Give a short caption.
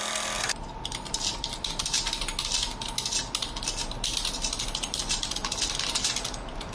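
Fast typing on an Akko 3098S mechanical keyboard with TTC Speed Silver linear switches.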